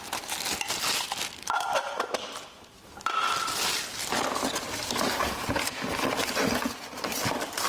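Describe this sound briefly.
Packaging crinkling and rustling as it is torn open and handled, with many small clicks and knocks.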